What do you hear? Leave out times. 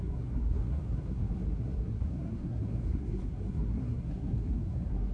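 Steady low rumble of cabin noise inside a Boeing 737-800 airliner on approach to land: airflow over the fuselage and the CFM56-7B engines running.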